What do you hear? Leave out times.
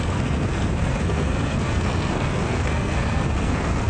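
Motorbike riding at road speed: steady wind rush on the action camera's microphone over the bike's engine and road noise.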